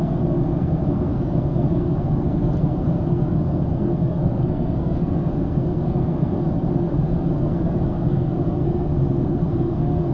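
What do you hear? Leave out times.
Steady low rumble inside the cabin of a Boeing 737-700 taxiing after landing, its engines at idle.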